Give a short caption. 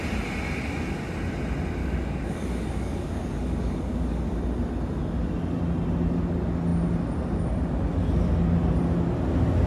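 JR 117 series electric multiple unit pulling out and accelerating past, with the rumble of wheels on the rails.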